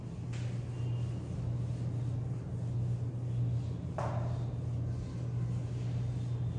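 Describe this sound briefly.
A whiteboard eraser rubbing across the board as the writing is wiped off, over a loud, steady low hum.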